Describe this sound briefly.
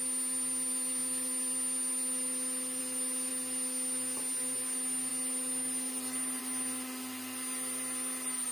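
Brushed universal motor of the washing-machine type running under a triac speed controller.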